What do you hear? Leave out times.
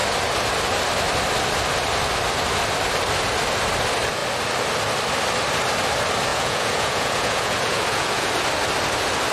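A steady, even rushing hiss like running water or static, with no tones or rhythm.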